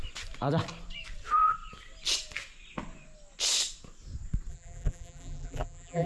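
A small bird trapped inside a room giving a brief chirp, with short hissing sounds and a few light knocks around it.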